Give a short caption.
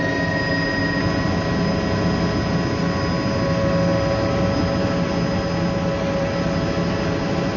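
Helicopter turbine and rotor heard from inside the cabin: a steady whine of several tones that climbs slowly in pitch as the engine spools up on the ground.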